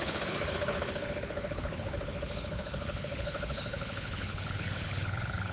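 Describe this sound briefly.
Steady low drone of motor-vehicle engine and road noise, continuous and without breaks.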